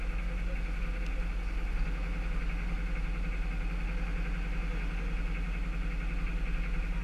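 Tow truck engine idling steadily.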